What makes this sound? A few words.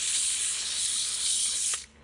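steam cleaner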